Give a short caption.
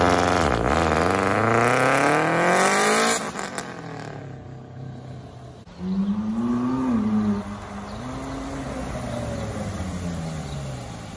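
Dodge Challenger Hellcat Redeye's supercharged V8 revved several times, each rev climbing and falling in pitch, with the engine running steadily in between.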